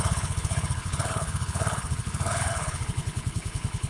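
Hero Maestro Edge scooter's 110 cc single-cylinder engine idling, heard at the exhaust outlet as a steady, even run of exhaust pulses.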